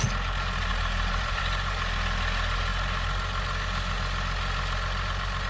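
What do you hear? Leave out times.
John Deere 3650 tractor's diesel engine running steadily while it powers a hydraulic timber crane loading logs.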